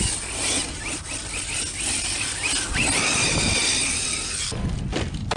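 Arrma Mojave 1/7-scale RC truck's electric motor and drivetrain whining as the truck spins its tyres through dry grass. It surges louder about three seconds in, then cuts off abruptly, followed by a few sharp clicks.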